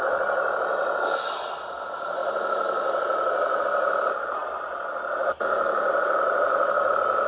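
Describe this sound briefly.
Radio-controlled model Fendt tractor driving. Its drive gives a steady whine that drifts slightly up and down in pitch, with a few short breaks.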